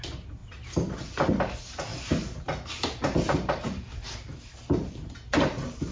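Rubber gasket being worked by hand around the edge of a car quarter-window glass: irregular soft knocks and rubbing of rubber on glass, with a couple of louder knocks about four and a half seconds in.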